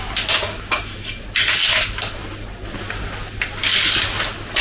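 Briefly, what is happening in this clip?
Hand tools and metal parts clinking and clanking on a Volvo D67C diesel engine block during cylinder head installation: a dozen or so scattered sharp clicks and knocks with a few short rasping sweeps in between.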